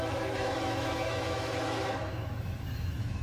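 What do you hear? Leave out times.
Horn of a BNSF GE ES44C4 freight locomotive sounding several long blasts as the train nears a grade crossing, over the low rumble of the diesel engines. After the locomotives pass, loaded iron-ore hopper cars roll by with a steady, loud clatter of steel wheels on the rails.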